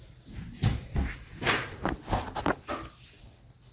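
Footsteps on a wooden floor, then two sharp clicks a little after halfway: the room's light switch being turned off.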